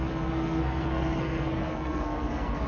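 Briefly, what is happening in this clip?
Approaching CN freight train's lead SD70M-2 diesel locomotive, heard as a steady low engine drone.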